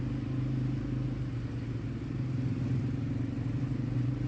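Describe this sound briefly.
ATV engine running under way at a fairly even speed, its pitch wavering only slightly.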